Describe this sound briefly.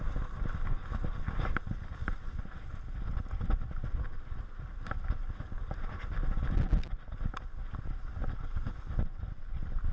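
Mountain bike descending a rough dirt trail at speed: wind rushing over the camera's microphone with a constant low rumble, and frequent knocks and rattles from the bike jolting over the ground.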